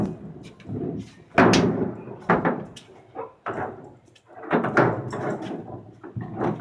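Heavy steel wire rope barge rigging dragged, flipped and dropped across a steel barge deck: irregular scraping and loud clanking knocks.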